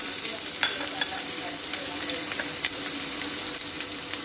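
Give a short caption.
Diced onions sizzling in hot oil in a stainless steel frying pan, a steady hiss, with a few sharp knocks from the utensils against the pan.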